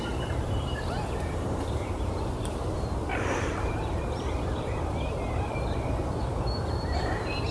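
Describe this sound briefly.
Steady low background rumble with faint, scattered short bird calls throughout.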